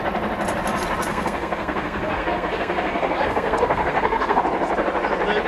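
Steam-hauled train running, heard as a steady rushing noise without distinct exhaust beats.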